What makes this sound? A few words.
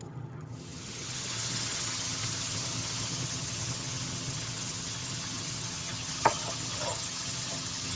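frying food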